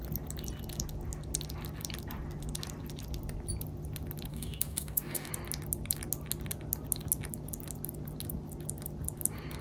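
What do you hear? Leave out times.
Siberian chipmunk chewing jelly food for small animals with its mouth open.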